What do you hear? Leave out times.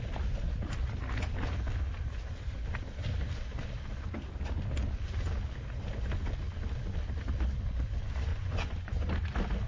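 Mountain bike riding a rocky singletrack covered in dry leaves, heard from a camera on the bike: steady wind rumble on the microphone, with tyres rolling over leaves and rocks and scattered clicks and rattles from the bike over bumps.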